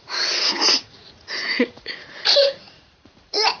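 A young child's breathy vocal noises close to the microphone: three short puffs of breath, the last with a brief voiced sound. A voice starts laughing or speaking near the end.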